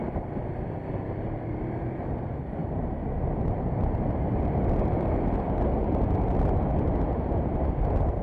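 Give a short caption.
Suzuki GS500 motorcycle, an air-cooled parallel twin, running on the road with wind and road noise.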